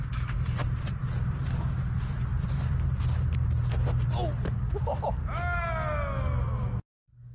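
Steady low outdoor rumble with scattered short knocks, and one drawn-out falling shout near the end; the sound cuts off abruptly just before the end.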